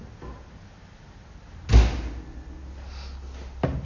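A single sharp thud about two seconds in, the loudest thing here, followed near the end by a lighter knock.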